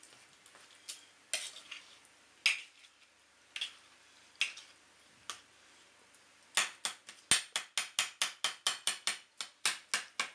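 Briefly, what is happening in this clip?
Metal spoon clinking and scraping against a stainless steel pan while a soft, oily mash of roasted eggplant, tomato and pepper is stirred. There are irregular clinks.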